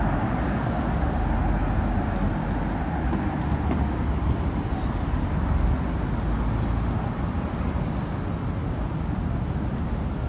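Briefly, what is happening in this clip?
Road traffic on a busy city street.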